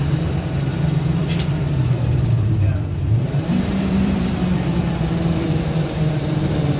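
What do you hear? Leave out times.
Leyland National Mark 1 single-deck bus's diesel engine heard from inside the saloon while the bus is under way.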